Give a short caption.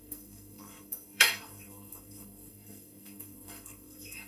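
Metal fork clinking and scraping on a plate of pasta.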